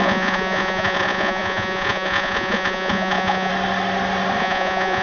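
Multi-spindle drilling machine with hydraulic slides running: a steady machine hum and whine. A low tone drops in pitch just after the start, holds, and fades out about a second before the end.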